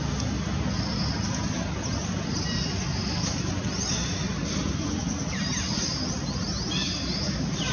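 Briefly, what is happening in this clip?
Outdoor ambience of birds chirping: many short, quick, high-pitched calls scattered throughout over a steady low rumble.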